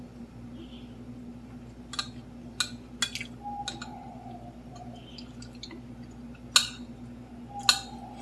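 Spoon and fork clinking and scraping on a plate of fried rice: a handful of short sharp clicks, the two loudest about a second apart near the end, over a faint steady hum.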